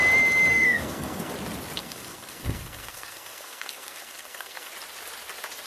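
A sudden loud start with a high, whistle-like tone held for about a second, then a steady hiss like heavy rain, with a single low thud about two and a half seconds in.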